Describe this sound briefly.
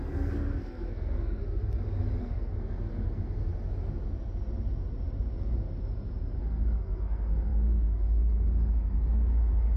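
Steady low rumble with a faint steady hum in the cab of a Freightliner Cascadia truck.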